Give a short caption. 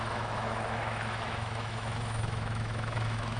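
Wildcat military helicopter's turbine engines and rotors running with a steady low hum and a thin high turbine whine.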